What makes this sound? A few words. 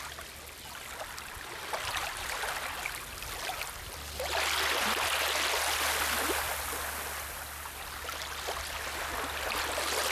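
water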